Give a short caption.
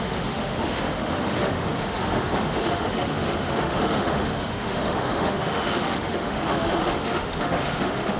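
Container freight wagons rolling past.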